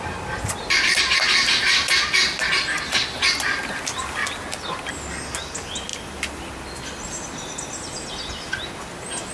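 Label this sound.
chicken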